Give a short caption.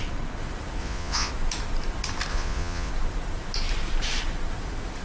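Computer keyboard being typed on slowly: a dozen or so separate keystrokes at uneven intervals.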